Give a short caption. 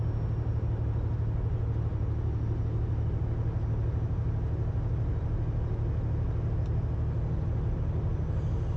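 Semi-truck cruising at highway speed, heard inside the cab: a steady low diesel engine drone with road and tyre noise.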